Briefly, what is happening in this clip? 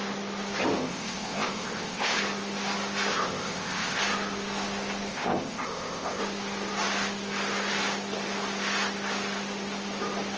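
Steady electrical hum, with soft rustling and a few scattered thumps from the feet and clothing of a person performing the Wing Tsun Biu Tze form.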